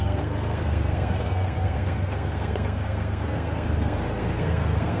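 A car's engine and road rumble heard from inside the cabin as it moves slowly, a steady low drone.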